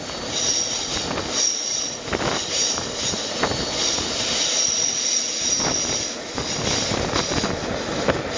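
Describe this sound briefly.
Train of coaches behind steam locomotive 61994 rolling round a tight curve, the wheel flanges squealing in high-pitched squeals that come and go, strongest through the latter two-thirds, over the steady rumble and clatter of the wheels on the rails.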